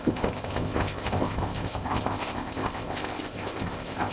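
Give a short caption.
Flock of young racing pigeons cooing while they peck grain from trough feeders, many small beak clicks and scuffles on the feeders.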